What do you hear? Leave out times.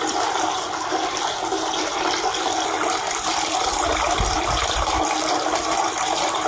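Water from a cement cascade fountain falling from stacked pots into the basin pool: a steady splashing trickle.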